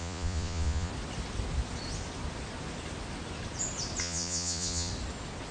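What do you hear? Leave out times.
Small bird calling in woodland.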